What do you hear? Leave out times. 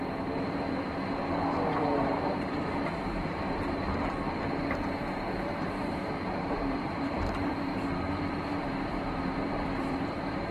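Caterpillar hydraulic excavator running under load, heard from inside the cab as it digs and swings to load a dump truck.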